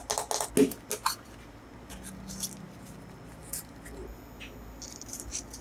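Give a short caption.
Metal chains and a padlock rattling and clinking against a hard plastic box as the lock is undone and the chains pulled free, with sharp clicks and clatters in quick runs.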